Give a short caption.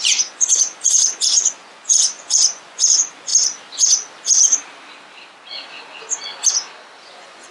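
House sparrows chirping.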